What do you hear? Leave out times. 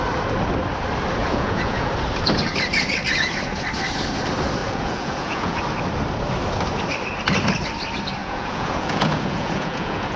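Go-kart driven hard around an indoor track, heard from on board: a continuous rumble and rattle of the kart and its tyres, with a few brief knocks along the way.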